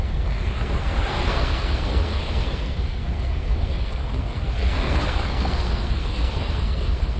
淡水區文化里, New Taipei City, Taiwan - Small pier
Small pier, Sound tide